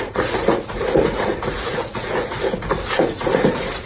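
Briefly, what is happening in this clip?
A hand squishing and mixing sticky, wet yeast dough in a plastic bowl as flour is worked into the liquid: irregular soft squelches and slaps.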